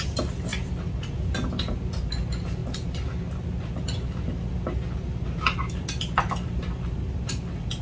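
Metal chopsticks and spoons clicking irregularly against ceramic bowls and plates, with chewing, as two people eat a meal. Two sharper clinks come a little past the middle, over a steady low hum.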